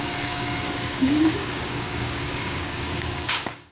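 A steady mechanical hum, like a running electric appliance, with a short rising vocal sound about a second in and a sharp click near the end before the sound fades out.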